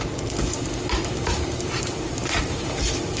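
Bacon sizzling faintly in a nonstick frying pan as a spatula turns the strips, with a few light clicks of the spatula against the pan.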